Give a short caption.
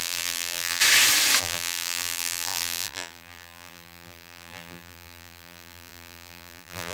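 Sliced marinated beef with onion and garlic sizzling loudly in a hot frying pan as it is stir-fried with wooden chopsticks.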